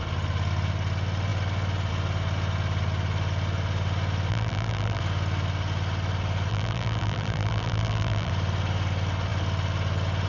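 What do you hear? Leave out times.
614 cc, 20 HP Rotek V-twin petrol industrial engine running steadily.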